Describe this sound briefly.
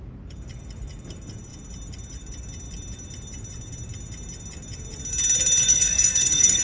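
Small wind-up alarm clock ticking steadily.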